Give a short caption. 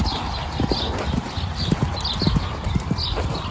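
Hoofbeats of a Canadian–Quarter Horse cross gelding cantering on sand footing.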